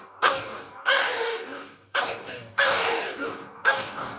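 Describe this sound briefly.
Pomeranian barking.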